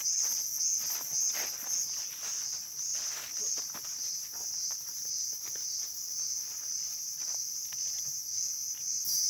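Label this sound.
insects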